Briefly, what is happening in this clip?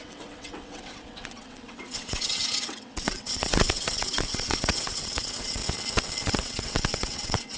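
Hand chain hoist being worked under a suspended truck gearbox: the chain rattles and clicks quickly through the hoist.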